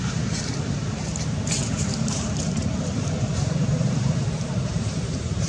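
Steady low rumble of outdoor background noise, with a few faint clicks and rustles about one and a half to two and a half seconds in.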